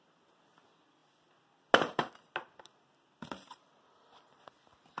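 Kitchen handling clatter from a large white plastic tub being moved about: a few sharp knocks and clacks about one and a half seconds in, another about three seconds in, then a few light taps.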